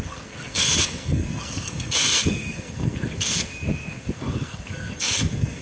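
Coaxial cable stripping machine working: a low, irregular mechanical clatter with four short, loud hisses, about one every second and a half. A brief thin whine follows two of the hisses.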